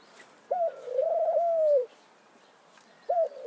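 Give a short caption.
Dove cooing.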